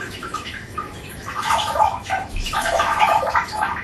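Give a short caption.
Toilet flushing.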